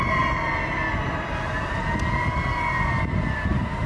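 Fire truck siren wailing, its pitch slowly rising and falling, over the low rumble of the truck.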